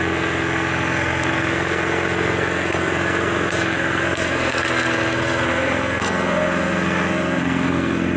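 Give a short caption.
Excavator's diesel engine running steadily.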